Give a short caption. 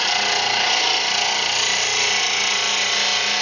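Oregon 88-025 1/3 HP blade grinder's wheel grinding the edge of an old, dull steel lawn mower blade to sharpen it. There is a steady rasping grind over the motor's constant hum.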